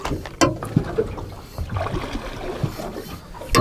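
Water lapping against the hull of a small boat at sea, with a few light knocks and one loud clattering knock near the end.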